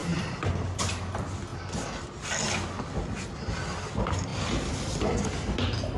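Footsteps knocking on the wooden boards of a steep stairway, landing irregularly about a second or so apart, over a low steady hum.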